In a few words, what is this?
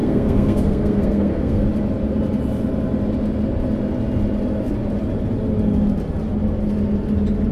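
bus engine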